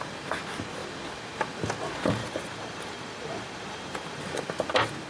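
Small scissors snipping the yarn end off a crocheted doll, a sharp click near the end, after a few lighter clicks and rustles from handling the doll and tools.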